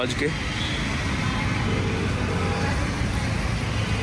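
Phone ringback tone from a smartphone on loudspeaker: a low double ring, two short beeps about two seconds in, as the outgoing call rings unanswered. Steady road-traffic rumble underneath.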